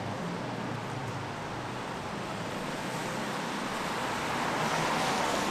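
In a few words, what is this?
car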